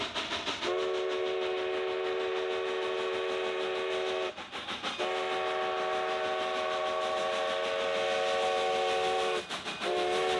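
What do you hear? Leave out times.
Cumbres & Toltec narrow-gauge 2-8-2 steam locomotive working hard.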